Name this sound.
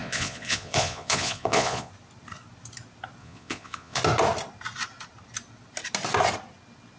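plastic container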